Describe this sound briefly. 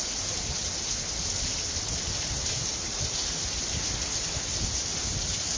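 Heavy wind-driven rain pouring steadily in a dense hiss, with strong gusts buffeting the microphone in low, shifting rumbles.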